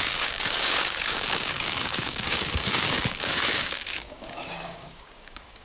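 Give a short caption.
Plastic piping bag crinkling and rustling as it is handled, in two long stretches.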